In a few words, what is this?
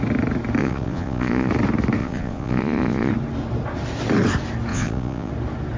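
dog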